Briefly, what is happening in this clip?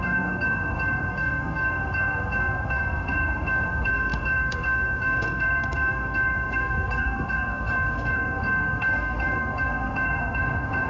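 Railroad grade-crossing bell ringing steadily and rapidly while the crossing stays activated, over a low rumble from the train on the tracks.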